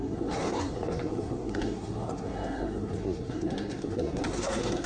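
Light clicks and rustling of a meal being eaten from takeaway containers and paper bags, over a steady hum, with a brief soft tone that rises and falls about halfway through. The clicks bunch up near the end.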